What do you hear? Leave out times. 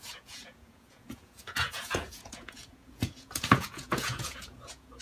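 A corgi panting, with many short clicks and knocks scattered throughout.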